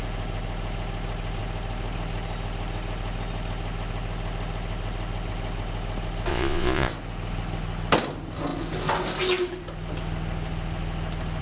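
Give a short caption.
Vehicle engine idling steadily.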